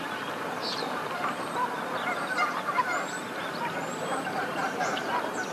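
A chorus of waterfowl calling over one another, many geese honking, with a few thin high whistles that rise and fall above it.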